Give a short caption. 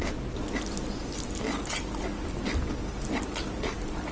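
Close-miked chewing of rice and mutton, a string of short wet mouth clicks and smacks.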